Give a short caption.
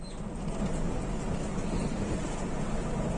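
Steady engine and road noise inside a moving coach bus.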